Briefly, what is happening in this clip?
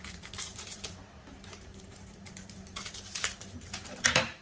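Scissors snipping as squishy fidget toys are cut out: a run of small, irregular clicks.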